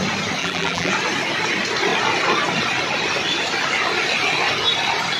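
Heavy rain falling on a flooded road, a steady hiss, with car tyres swishing through the standing water and swelling a little as a car passes in the middle.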